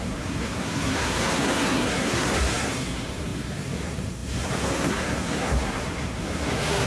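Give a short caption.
Ocean surf.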